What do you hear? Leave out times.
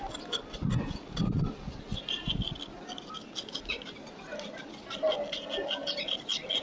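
Knife blade scraping a dried clay ring, short scratchy strokes shaving powder off its surface.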